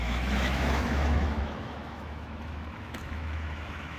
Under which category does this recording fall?
Soundscapes > Urban